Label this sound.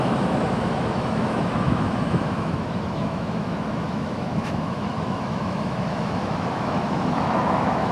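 diesel locomotive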